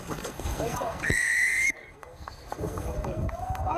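Referee's whistle: one steady blast of under a second, a little over a second in.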